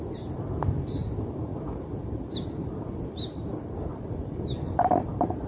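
A faint click of a putter striking a golf ball about half a second in, over small birds chirping now and then. About four and a half seconds in comes a quick cluster of loud, sharp knocks and one more just after, as the putted ball reaches the hole on the artificial-turf green.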